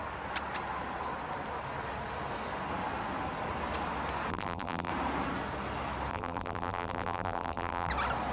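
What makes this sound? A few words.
ambience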